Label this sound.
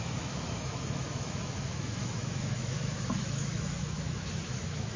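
background noise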